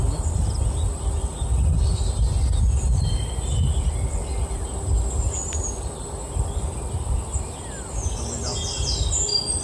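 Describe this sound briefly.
Outdoor ambience of insects and birds chirping over a steady, high-pitched insect drone.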